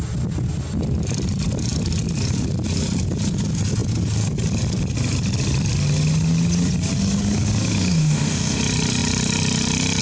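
A motor engine running over a steady low rumble, its pitch rising and then dropping about two thirds of the way in.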